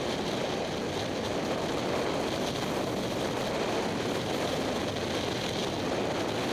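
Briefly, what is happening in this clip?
Steady wind rush over a helmet-mounted camera's microphone while riding at road speed, with the 2007 Kawasaki Ninja 250's parallel-twin engine running underneath.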